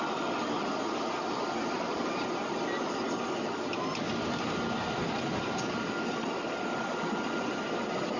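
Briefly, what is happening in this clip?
Steady outdoor din, a noisy wash of distant traffic and crowd with no clear single source, broken by a few sharp clicks.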